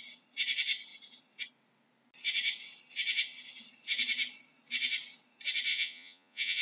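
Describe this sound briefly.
Katydid stridulating.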